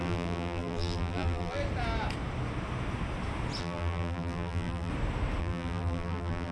Soundscapes > Urban
Ambience Mexico Street Xochimilco
Ambience in Mexico City in tue Vaqueritos turnaround at the sidewalk with tourist guides from Xochimilco's canal making promotions.
vaqueritos, walla